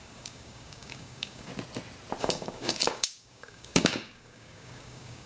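Hand-held Vise-Grip wire stripper-crimper working a terminal onto a wire: a run of small metal clicks and squeezes, then two sharp snaps about four seconds in as the crimp closes.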